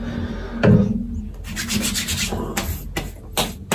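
Wet hands rubbing over the face, spreading witch hazel toner over freshly shaved skin. There is a single sharp knock about a second in and a few quick taps near the end.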